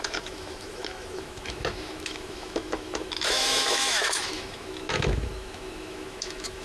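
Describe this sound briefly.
Handling noises as the main circuit board of a Technics 1210 turntable is freed and lifted out of the chassis.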